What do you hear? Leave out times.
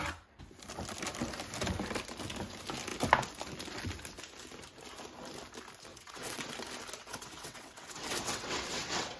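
Clear plastic packaging bag crinkling and rustling as an air purifier is unwrapped by hand.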